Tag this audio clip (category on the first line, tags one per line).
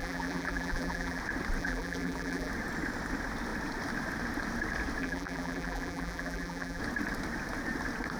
Soundscapes > Nature
raspberry-pi
weather-data
nature
natural-soundscape
alice-holt-forest
data-to-sound
modified-soundscape
Dendrophone
field-recording
phenological-recording
soundscape
sound-installation
artistic-intervention